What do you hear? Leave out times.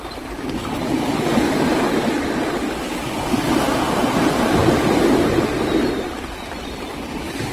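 Sea surf.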